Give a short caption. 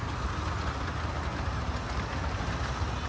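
Little Puffer miniature steam train giving off a steady low mechanical rumble.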